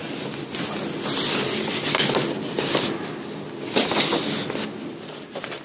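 Rustling and rubbing handling noise, with two sharp clicks about two seconds in and another about four seconds in, dying away near the end.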